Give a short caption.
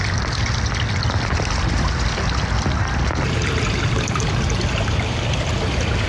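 Water welling up from the top of a boulder fountain and trickling down over the rock into a small pool: a steady trickle, with a few brief sharp ticks.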